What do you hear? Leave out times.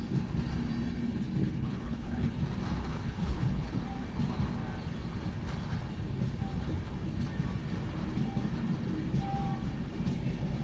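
Express train running over a river bridge, heard from on board: a steady rumble of wheels on rail with faint scattered clicks.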